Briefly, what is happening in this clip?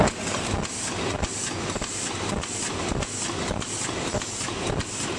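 Paper cup forming machine running at speed, its indexing turret and forming stations clattering in a steady, even rhythm as it turns out cups.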